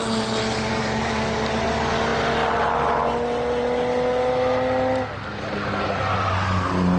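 London black cab's engine running under steady load, its note rising slowly; it breaks off sharply a little before five and a half seconds in, and a steady engine note takes over.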